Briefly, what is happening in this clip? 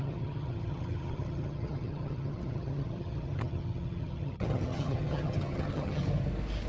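Inline skate wheels rolling on pavement: a steady low rumble with a faint hum.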